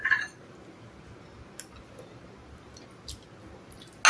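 Metal spoon clicking and scraping against a clear plastic cup as it digs into a frozen-hard graham dessert: a sharp scrape at the start, a few faint clicks, then a louder scrape near the end.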